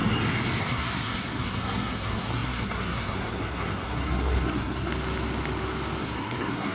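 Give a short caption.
Mitsubishi Fuso Fighter box truck's diesel engine running as it drives up a wet road, with a steady hiss of tyres on wet asphalt and drizzle. It grows gradually louder as the truck comes closer.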